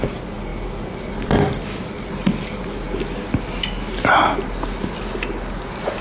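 Handling sounds as a gift box is opened and its contents lifted out: scattered light clicks and clinks, one sharp knock about 1.3 s in, and a brief rustle about 4.1 s in.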